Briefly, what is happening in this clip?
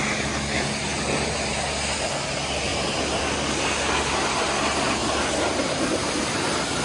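Pressure washer jet spraying water onto muddy dirt bikes: a steady hiss of spray over the constant hum of the washer's pump.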